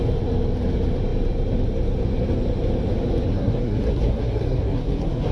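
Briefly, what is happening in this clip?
Heavy truck's engine and road noise heard inside the cab while cruising at highway speed: a steady low drone.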